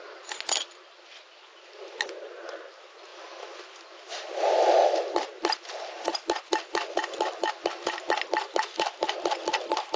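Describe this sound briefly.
Metal coins and small trinkets clinking against each other and the inside of a broken clay pot as it is handled and shaken.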